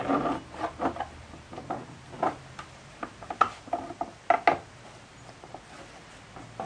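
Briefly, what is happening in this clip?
Hard plastic parts clacking, knocking and rubbing as a 3D-printed air inlet duct is worked by hand into place against the radiator shroud. The knocks are irregular.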